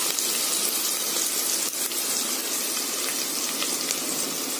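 Chopped onions sizzling steadily in hot oil as they fry.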